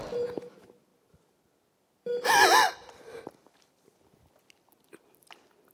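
A woman's loud, high-pitched vocal cry, about two seconds in, lasting under a second with its pitch wavering up and down. Faint rustles and light taps follow.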